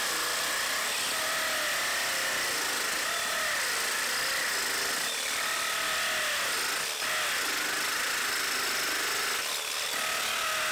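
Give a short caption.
DeWalt DCD996 brushless hammer drill in hammer mode at top speed, boring a masonry bit into a concrete block.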